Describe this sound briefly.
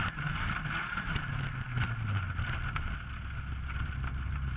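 Radio-controlled model vehicle driving through grass, picked up by its onboard camera.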